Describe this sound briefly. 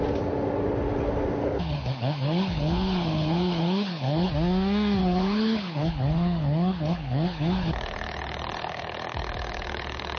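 Forestry harvester working: its engine and hydraulics run steadily while the harvester head grips, feeds and saws conifer stems.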